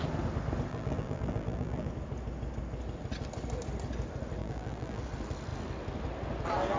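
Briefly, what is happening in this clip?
An engine running with a low, steady rumble, with a few faint clicks over it.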